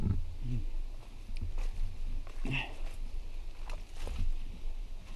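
Footsteps and rustling through forest undergrowth, with irregular small snaps and crackles over a constant low rumble on the microphone.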